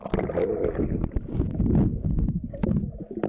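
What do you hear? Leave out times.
Water churning around an action camera held underwater: a loud, muffled rumble and gurgle, scattered with knocks and clicks.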